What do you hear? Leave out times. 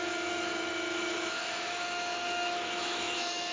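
Makita trim router on a Onefinity Woodworker CNC machine spinning at speed and milling wood, a steady high whine over cutting noise. The whine fades and returns several times as the bit moves through the cut.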